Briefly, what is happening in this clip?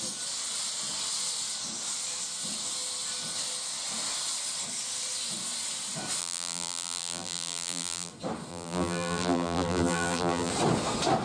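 Steam locomotive No. 60 hissing steadily as it lets off steam.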